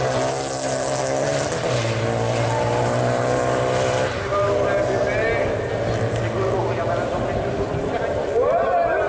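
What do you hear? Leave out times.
Renault Clio rallycross race cars running at race pace, their engine notes rising and falling as they accelerate and change gear around the circuit.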